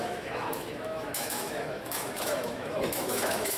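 Steel rapier and dagger blades clashing in a fast exchange between two fencers: a quick run of metallic clicks and clanks, a few at first, then coming thick and fast from about one and a half seconds in until near the end.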